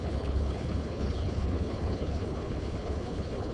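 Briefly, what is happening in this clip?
Wind buffeting an action camera's microphone, a steady low rumble that swells and eases.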